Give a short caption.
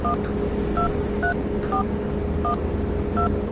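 Touch-tone phone keypad dialing a number: seven short dual-tone beeps at an uneven pace.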